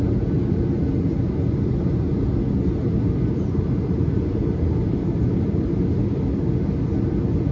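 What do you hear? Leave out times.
Steady cabin rumble of a Boeing 737-800 in flight, from its engines and the airflow over the fuselage, with most of the sound low down and no change in level, as the aircraft descends towards landing.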